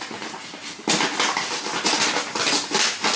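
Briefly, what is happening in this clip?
Paper mail envelope being torn open and rustled by hand: a long run of irregular rustles and rips.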